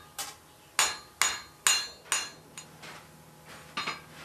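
Hand hammer striking a red-hot iron bar on an anvil while forging a fire poker: a run of about five ringing blows roughly half a second apart, then a pause and a couple of lighter blows near the end.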